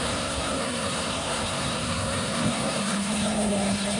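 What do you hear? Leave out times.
Band sawmill cutting lengthwise through a teak log.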